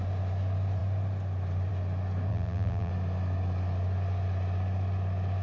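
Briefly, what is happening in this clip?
Caterpillar 816 soil compactor's diesel engine running steadily as the machine pushes and drives over dirt.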